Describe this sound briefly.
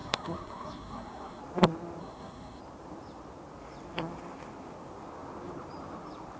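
Wild honeybees buzzing steadily around their nest, broken by a few sharp knocks and rustles.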